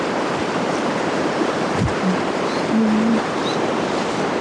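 Steady rush of flowing river water, with one sharp click about two seconds in.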